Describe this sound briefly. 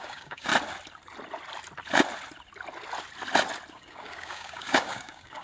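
Water splashing as a plastic bucket is scooped through a shallow muddy pool and its load thrown out, bailing the pool down.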